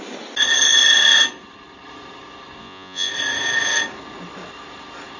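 A bench grinder running, with a metal motorcycle brake shoe pressed against its spinning wheel twice. Each contact gives a high, ringing squeal about a second long that starts and stops abruptly.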